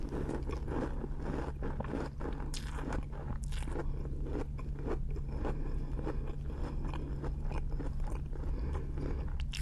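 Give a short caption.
Close-up crunching and chewing of Cap'n Crunch's Christmas Crunch cereal in milk, with a few sharp clinks of a metal spoon against a glass bowl.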